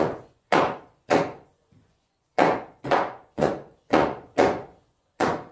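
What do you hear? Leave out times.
Hand hammer striking repeatedly on wood framing.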